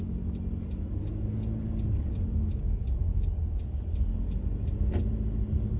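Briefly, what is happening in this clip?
Car driving on a wet road.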